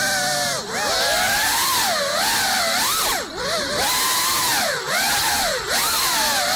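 GEPRC CineLog 35 FPV cinewhoop's brushless motors and ducted propellers whining loudly, the pitch swooping up and down again and again as the throttle changes in fast, aggressive flight.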